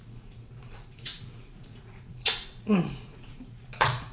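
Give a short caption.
A person eating rotisserie chicken off the bone, chewing with wet open-mouth smacks and lip clicks at irregular intervals.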